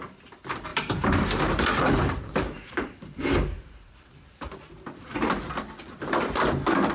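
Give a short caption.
A plastic 50-gallon water tank being loaded into an empty cargo van: irregular thuds, knocks and scraping as it is set down and shifted across the van floor, echoing in the hollow van body.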